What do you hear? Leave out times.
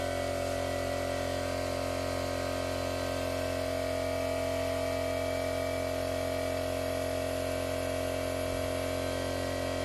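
Coolant exchange machine running steadily with a constant mechanical hum, pumping coolant through a BMW X3's cooling system by a hose at the expansion tank.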